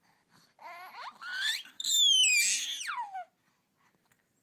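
A baby of a few months babbling in high-pitched squeals: a few short rising calls, then a louder one that falls in pitch and stops about three and a half seconds in.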